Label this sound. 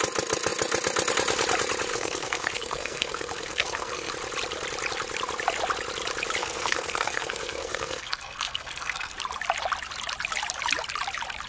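toy motor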